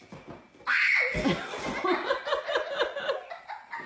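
A person laughing hard in quick, repeated bursts. It starts suddenly and loudly about half a second in.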